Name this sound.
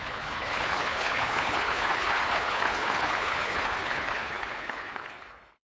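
applause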